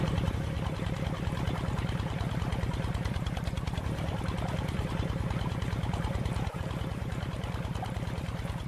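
Small single-cylinder stationary diesel engine running steadily at idle, with a fast, even beat.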